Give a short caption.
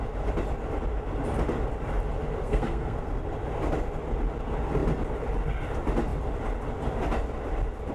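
Diesel train running along the line, heard from on board: a steady running noise with repeated wheel clicks over the rail joints.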